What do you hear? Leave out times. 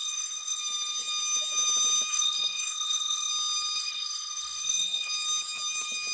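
Red handheld detail sander with a triangular pad running against wood, giving a steady high-pitched whine.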